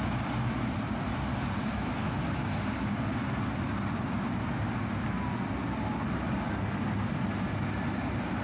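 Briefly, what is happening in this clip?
Steady rumble of road traffic from a toll road.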